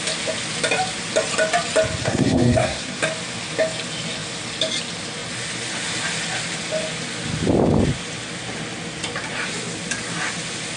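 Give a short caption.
Marinated chicken sizzling as it hits hot mustard oil in a non-stick kadai, with a spatula clicking and scraping against the pan while the pieces are stirred.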